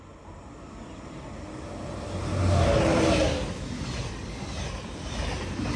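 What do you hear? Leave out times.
TGV Duplex double-deck high-speed train passing through the station at speed without stopping.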